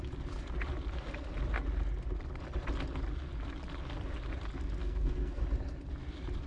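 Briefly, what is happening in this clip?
Wind buffeting a chin-mounted action camera's microphone during a ride down a dirt singletrack, over a steady rumble with scattered clicks and rattles from the trail surface.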